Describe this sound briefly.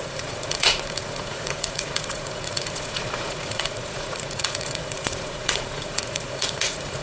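Wood logs burning in a fireplace, crackling with irregular sharp pops and snaps. The pops come in clusters with quieter gaps between them.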